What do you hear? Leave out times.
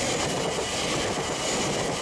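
NS Sprinter electric passenger train passing close by at speed, its wheels running over the rails.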